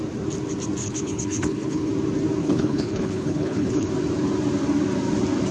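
Steady low rumble with a droning hum, like a motor running nearby. About half a second in there is a quick run of faint ticks.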